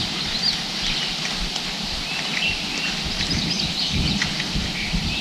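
Many small birds chirping and calling at once, in short quick notes that rise and fall in pitch, over an irregular low rumble.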